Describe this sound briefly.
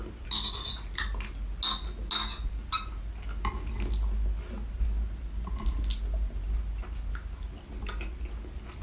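Metal chopsticks clicking sharply against the dish a few times, with faint chewing.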